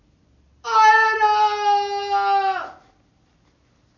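A high-pitched, drawn-out vocal cry from a puppeteer voicing a puppet. It starts about a second in, is held for about two seconds while its pitch slides slightly down, and then trails off.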